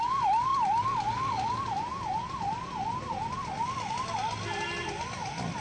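Ambulance siren sounding in a fast warble, its pitch rising and falling about two and a half times a second, over low traffic noise.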